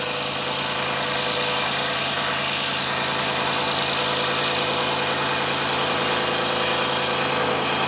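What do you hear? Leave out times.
Scroll saw running steadily, its reciprocating blade cutting the side profile through a thick wooden block held in a clamping jig, for a 3D compound cut.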